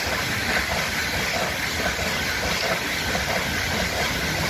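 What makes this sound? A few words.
train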